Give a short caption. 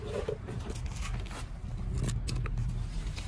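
Scattered short clicks and light knocks of garden hand tools (pruning shears and a kitchen knife) being picked up, opened and set down on a concrete slab.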